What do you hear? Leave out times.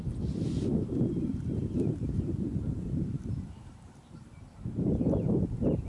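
Wind buffeting the microphone in loud gusts.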